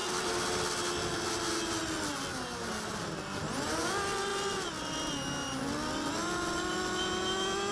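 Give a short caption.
FPV quadcopter's electric motors and propellers whining at speed.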